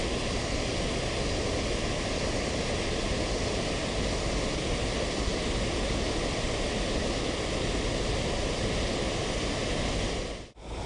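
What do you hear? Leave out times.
Water pouring over a small concrete weir into the river pool: a steady rushing.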